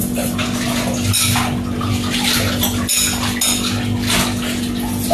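Dishes, pots and cutlery clinking and clattering at a kitchen sink, with several sharp clinks, over water running from the tap.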